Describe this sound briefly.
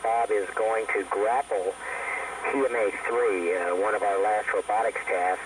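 One person talking continuously, the voice thin and radio-like, with a faint steady high-pitched tone underneath.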